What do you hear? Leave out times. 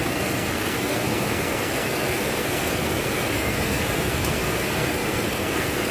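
Steady rain falling on a concrete road and roadside grass, an even hiss.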